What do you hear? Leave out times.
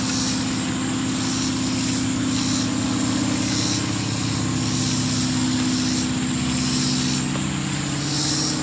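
A motor running steadily, its low pitch wandering slowly.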